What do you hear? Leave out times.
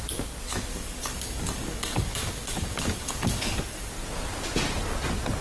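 Barber's steel shears snipping hair in quick, irregular crisp clicks, the tips point-cutting into a section of hair held between the fingers.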